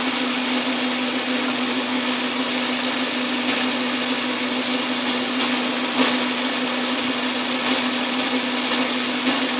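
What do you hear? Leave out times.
Metal lathe running with a steady hum while a twist drill in the tailstock chuck bores into the spinning workpiece.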